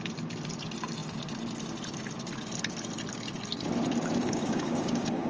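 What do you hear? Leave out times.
Water from a small solar-powered fountain pump spraying up and falling back into the aquaponics fish tub, a dense patter of drips and splashes.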